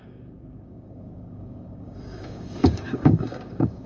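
Inside a car, a faint steady hum, then four short knocks and clicks about three seconds in, from things being handled in the cabin.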